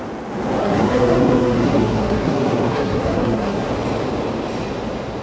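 A train passing close by: a steady rumble of wheels on rail that dips briefly, swells again about half a second in, and then slowly fades.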